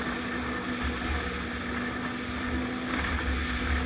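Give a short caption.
Snowmobile engine running at speed, heard from the rider's seat over wind rush and low buffeting on the microphone.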